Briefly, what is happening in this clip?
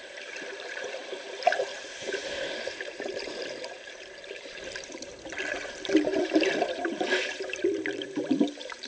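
Underwater water noise heard with the microphone submerged: muffled sloshing and bubbling.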